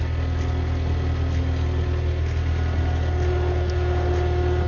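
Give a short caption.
Loader's engine running steadily under load, growing gradually louder.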